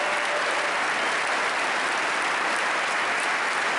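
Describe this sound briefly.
Large concert-hall audience giving sustained curtain-call applause: dense, even clapping from many hands that holds steady without a break.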